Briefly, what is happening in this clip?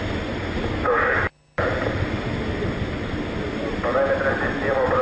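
Brief, indistinct snatches of a launch-control announcer's voice over a radio or loudspeaker link, heard over a steady rushing background noise.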